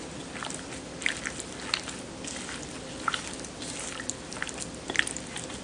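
A plastic-gloved hand mixing cornstarch into egg-coated tilapia pieces in a bowl: irregular soft wet squishes and small crinkles of the plastic glove, over a faint steady hum.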